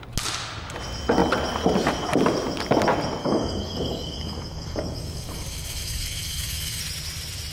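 A film clapperboard snaps shut once, sharp and echoing, at the start of a take. Several light knocks follow over the next two seconds, then faint room tone with a thin high whine.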